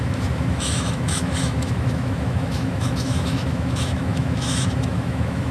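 Permanent marker writing on a paper worksheet: several short, faint strokes about a second apart as a word is written letter by letter.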